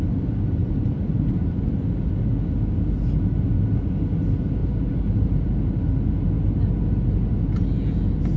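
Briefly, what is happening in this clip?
Steady jet-airliner cabin noise heard from a window seat in flight: a constant low rumble of engines and rushing air, with a faint steady hum riding on top.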